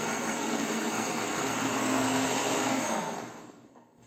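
Countertop blender running at speed, blending fresh herb leaves in a little water, then winding down and stopping near the end.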